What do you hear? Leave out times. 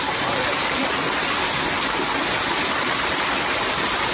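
Small waterfall spilling in thin streams over a rock ledge into a shallow creek.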